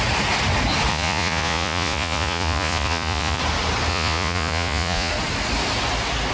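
Heavy rain falling steadily, an even hiss, over a faint low rumble of traffic on the wet road that slowly fades.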